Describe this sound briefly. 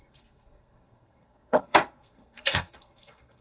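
Glass jar and bowl being handled and set down: a few light clicks.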